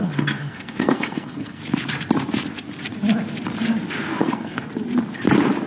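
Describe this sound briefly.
Tennis rally on clay.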